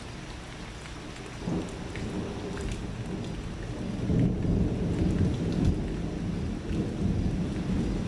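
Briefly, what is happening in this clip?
Thunder rumbling over steady rain.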